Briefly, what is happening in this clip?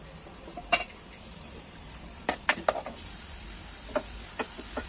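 Sliced onions sizzling as they fry in hot oil in a nonstick pan, a steady high hiss, with a utensil knocking and scraping against the pan several times.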